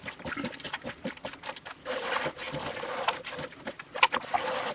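A hand kneading soft shortcrust dough of butter, sugar and egg in a ceramic bowl: irregular squishing with many small sticky clicks as the dough is squeezed and pressed.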